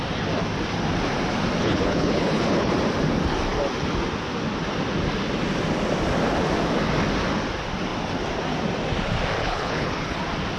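Small ocean waves washing onto a sandy beach, a steady rush of surf, with wind buffeting the microphone.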